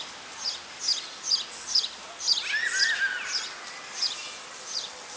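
Small birds chirping repeatedly outdoors, short high chirps coming about two a second, with a brief lower warbling call about two and a half seconds in.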